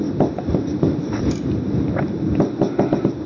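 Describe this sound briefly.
Marker writing on a whiteboard: short squeaks and scattered taps as arrows and lines are drawn, over a steady low rumbling noise.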